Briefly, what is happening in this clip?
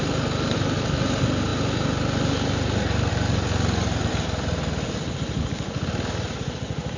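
Small vehicle engine running steadily while moving along a road, its pitch shifting a few times as the speed changes.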